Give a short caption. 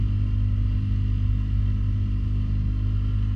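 Polaris Sportsman 500 HO ATV's single-cylinder four-stroke engine running under load while its front plow pushes snow.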